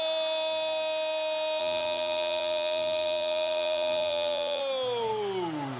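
A football commentator's drawn-out 'gooool' cry calling a goal: one loud note held steady for about five seconds, then sliding down in pitch near the end.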